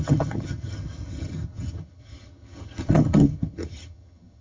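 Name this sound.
cloth bag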